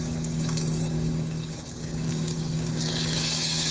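Battered sea bass fillets frying in a pan of hot oil: a steady sizzle over a low hum. Near the end another battered piece goes into the oil and the sizzle swells louder for a moment.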